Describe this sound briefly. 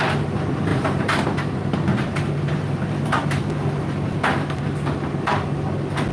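Indesit IDC8T3 condenser tumble dryer running mid-cycle: a steady motor and fan hum, with irregular clicks and knocks as the load tumbles in the turning drum.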